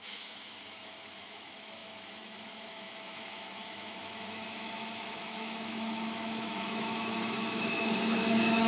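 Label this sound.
train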